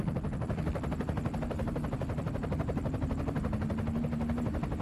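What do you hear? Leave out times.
Helicopter rotor and engine noise with a rally car's engine beneath, its pitch stepping and swooping up and down as it revs through the gears.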